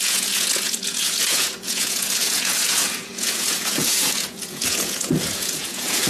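Packaging crinkling and rustling in bursts as items are handled and unwrapped, with a few soft thumps in the second half.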